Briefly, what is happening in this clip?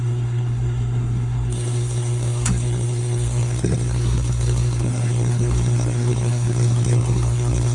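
Mr. Heater Big Maxx MHU50 gas unit heater: its combustion air blower hums steadily.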